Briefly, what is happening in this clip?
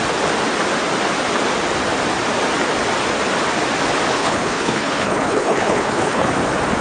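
Hagoromo Falls, a tall tiered waterfall, pouring: a steady, dense rush of falling water.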